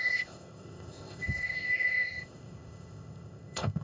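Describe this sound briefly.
Ford F-150 Lightning's power front-trunk lid closing.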